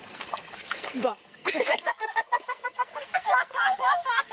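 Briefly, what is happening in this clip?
Water splashing and sloshing as several women move about in a swimming pool.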